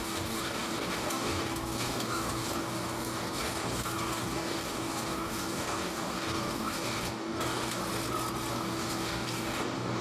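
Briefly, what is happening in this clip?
Electric arc welding on a steel dump truck bed.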